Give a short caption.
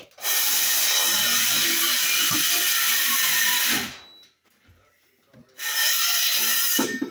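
Tool work at a plastic electrical box on a wooden wall: scattered light knocks.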